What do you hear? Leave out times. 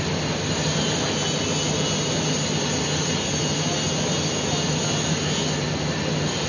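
TIG (argon) welding arc burning continuously on a small steel pipe socket joint: a steady hiss over a constant low hum.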